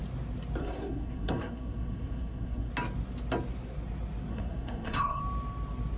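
A spatula stirring food in a frying pan: about five separate knocks and scrapes against the pan. Near the end one knock leaves a short steady ringing tone.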